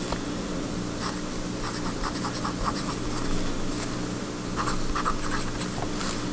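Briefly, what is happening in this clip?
Steel zoom nib of a Sailor 1911S fountain pen scratching across paper as words are written, in short strokes with brief pauses, over a low steady hum.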